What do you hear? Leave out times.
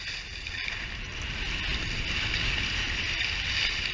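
Skis scraping and carving over packed snow in a steep downhill run.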